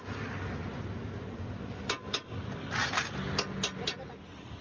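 Sharp metal clinks and knocks from work on a heavy truck's front axle steering knuckle, about eight in all, one at the start and the rest bunched in the second half, over a steady low hum.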